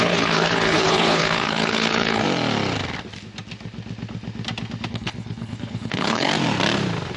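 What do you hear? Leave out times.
Snowmobile engine revving hard as the sled pushes through deep snow.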